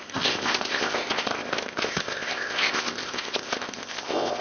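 Blue plastic packaging crinkling and crackling as hands pull and tear it open from around a cardboard box, the wrapping stuck down firmly with tape.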